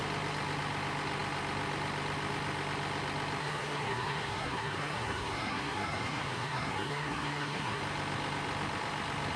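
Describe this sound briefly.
Scania 124G's straight-six diesel running while its hooklift hydraulics swing the hook arm out. The steady running tone shifts pitch several times.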